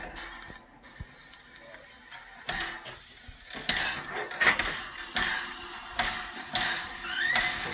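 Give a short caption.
Steam locomotive W24 Calbourne, an LSWR O2 class 0-4-4 tank engine, starting away with its train: steam hissing.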